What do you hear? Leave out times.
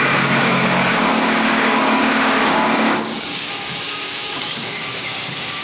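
Automatic wall-rendering machine running.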